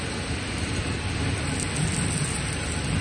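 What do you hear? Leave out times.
Eel fillets sizzling on a wire mesh grill: a steady hiss of cooking juices with scattered sharp pops and crackles.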